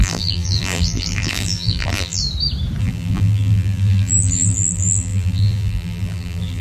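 Small songbirds chirping, several short high calls in the first two seconds and a quick run of about five chirps about four and a half seconds in, with a few sharp footstep clicks on the leaf-covered trail early on and a low rumble in the middle.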